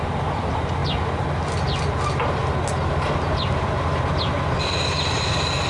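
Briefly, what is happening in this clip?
KiHa 40 diesel railcar train approaching and drawing into a station, its engine rumble growing steadily louder.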